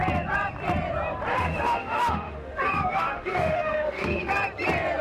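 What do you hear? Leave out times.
A crowd of protesters shouting, many raised voices overlapping, with sharp clicks scattered through.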